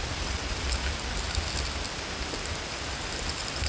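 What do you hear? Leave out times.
Underwater sound of a shallow stream: a low rumble with soft muffled thumps and scattered small gravel clicks as spawning sockeye salmon stir the gravel streambed.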